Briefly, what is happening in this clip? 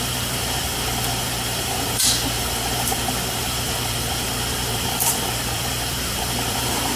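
Steady low hum of room noise.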